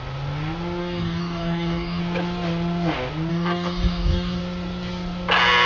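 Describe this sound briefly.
Power-extend motor of a GMC Sierra towing mirror running, driving the mirror head along its freshly cleaned slide track: a low hum that rises a little in pitch as it gets going.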